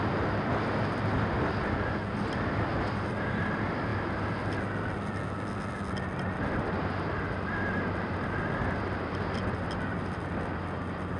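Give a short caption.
RC Extra 300 model plane heard from a camera mounted on it: the motor and propeller run continuously under heavy wind rush. A faint whine dips and rises as the throttle changes through the manoeuvres.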